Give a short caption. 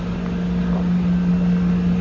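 Steady low mechanical hum of an outdoor air-conditioner unit running, with wind rumbling on the microphone.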